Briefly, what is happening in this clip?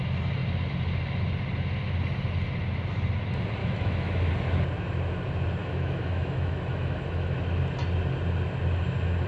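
Diesel engine of a small log-boom tug running steadily, a low even throb.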